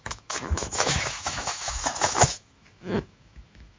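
Handling noise of a phone and a paper picture book: soft rustling and scraping of fabric and paper for about two seconds, then one brief rustle near the end.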